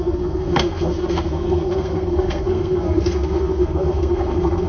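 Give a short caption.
Electric kettle heating water: a steady low rumble and hum, with a few light clicks and rustles as a tea bag is unwrapped and dropped into a mug.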